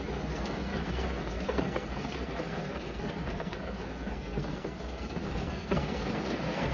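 Steady rain falling, an even hiss with faint scattered patter and a low rumble underneath.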